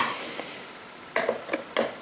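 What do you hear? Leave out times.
Hard plastic clicks and knocks as a chainsaw's top cover is pressed into place and screwed down with a screwdriver: irregular taps and clatter.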